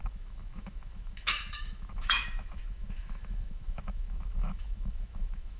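Footsteps crunching and clicking over broken tiles and rubble, with a steady low rumble of camera handling. Two short, louder harsh rasping sounds come about a second and a half and two and a half seconds in.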